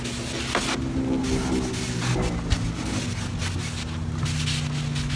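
Cotton rag wiping stain onto a wooden tabletop in repeated rubbing strokes. A sharp click about half a second in, a smaller one about two and a half seconds in, and a faint steady hum behind.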